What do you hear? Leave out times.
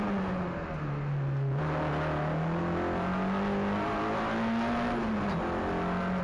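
Peugeot 106 race car's four-cylinder engine revving hard, loud inside the cabin. Its pitch climbs and drops again and again as the car accelerates, shifts and lifts off between sections of the course.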